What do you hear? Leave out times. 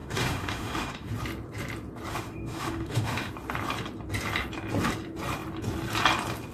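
A spatula stirring a panful of chopped nuts and pumpkin seeds in a frying pan as they roast: a continuous, irregular scraping and rattling of nuts against the pan.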